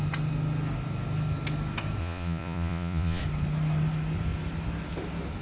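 Sharp clicks of plastic buckles and strap hardware, handled several times while a delivery bag is strapped onto a motorcycle's rear rack, over a steady low hum.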